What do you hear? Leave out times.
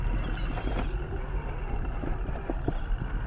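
Tamiya CR-01 RC crawler's electric motor and gearbox running with a steady thin whine, with scattered knocks and clatter as the truck lurches over roots.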